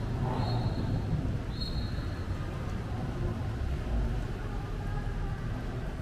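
City street ambience: a steady wash of road traffic noise with a low rumble, and a couple of brief high squeaks in the first two seconds.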